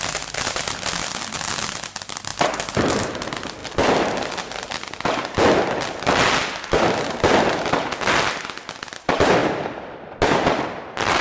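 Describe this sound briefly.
Two Gaoo Elegia 20 mm firework batteries fired together.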